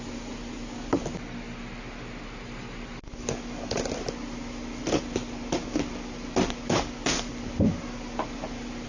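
Plastic containers being handled: a sharp click about half a second in, then a run of knocks and taps on a plastic tub and its lid, loudest in a cluster around six and a half seconds in, over a steady low hum.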